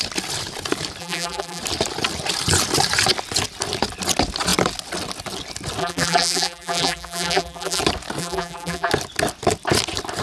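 A metal spoon stirring thick flour-and-water batter in a stainless steel bowl: irregular scrapes and clinks of the spoon against the bowl as it works through the wet batter.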